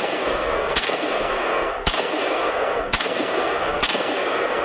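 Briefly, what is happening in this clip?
AK-pattern rifle shots, each with a long echoing tail.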